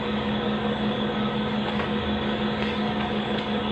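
Steady room hum: one constant low tone over an even hiss, like a running fan or appliance, with a couple of faint ticks near the middle.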